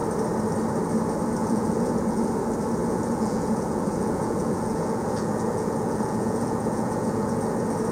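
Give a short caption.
Passenger train running along the track: a steady rumble with a constant low hum.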